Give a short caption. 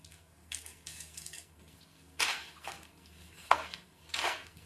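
Masato (coarse granite grit) being scooped and poured onto the soil of a potted succulent, the grains rattling down in several short bursts.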